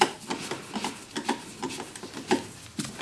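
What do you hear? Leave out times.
Screwdriver turning the screw of an earth clamp on a copper pipe, tightening it down through the split strands of the earth wire.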